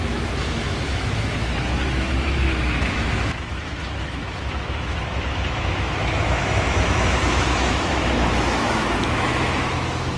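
The four Wright R-3350 radial piston engines of a Lockheed L-1049 Super Constellation running at taxi power: a steady propeller drone with a deep rumble. The level drops suddenly about three and a half seconds in, then slowly swells again.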